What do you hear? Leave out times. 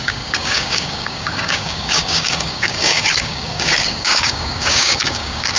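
A long run of irregular short scrapes, crunches and clicks, coming in uneven clusters with quieter gaps between.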